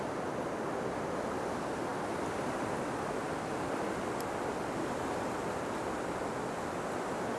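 Whitewater rapids of a fast river rushing steadily.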